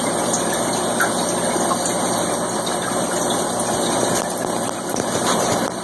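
Aquarium water running and bubbling steadily, with a cluster of sharp clicks in the second half.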